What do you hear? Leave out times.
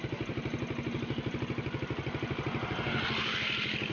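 A MAN heavy-haul truck with a loaded low-bed trailer passing close, its diesel engine and tyres making a steady heavy rumble.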